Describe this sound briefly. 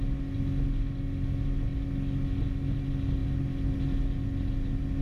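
Skiff's outboard motor running steadily at speed, a constant drone over a low rumble.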